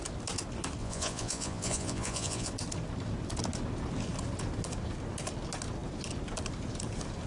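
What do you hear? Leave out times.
Typing on a low-profile Apple Magic Keyboard: quick, irregular key clicks in runs with short pauses, over a steady soft background hiss.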